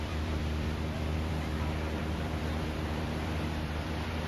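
Ocean surf breaking and washing ashore in a steady, unbroken roar of white water, with a faint low steady hum underneath.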